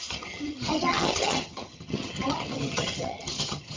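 Young children's voices: short exclamations and chatter in a small room.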